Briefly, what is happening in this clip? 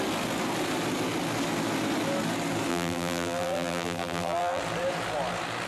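A field of racing karts running laps together on a dirt oval. Many small single-cylinder engines blend into one dense, steady drone, and now and then a single engine's pitch rises or falls as it passes.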